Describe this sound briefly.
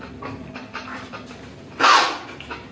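A woman retching.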